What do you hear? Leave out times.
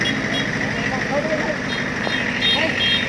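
Small farm tractor's engine running with a steady, rapid chugging as it pulls a trailer loaded with people.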